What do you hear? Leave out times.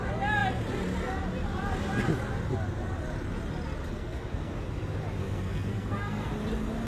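Road traffic passing close by: cars and vans driving past one after another, their engines giving a steady low hum.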